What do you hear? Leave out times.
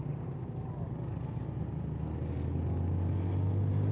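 Motorcycle engine running under way.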